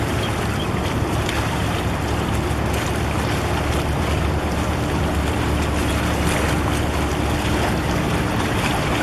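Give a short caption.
Low steady rumble of a passing container ship, with wind gusting on the microphone and water lapping.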